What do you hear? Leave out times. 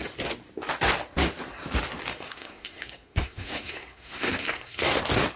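Plastic-wrapped packs of adult diapers crinkling and rustling as they are handled and stacked, in irregular bursts with short pauses and a few thumps as packs are set down.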